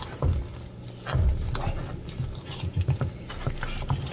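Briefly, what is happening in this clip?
Wooden spatula stirring and mashing thick, freshly microwaved semolina fufu in a glass bowl: sticky squelching with a few sharp knocks of the spatula against the bowl.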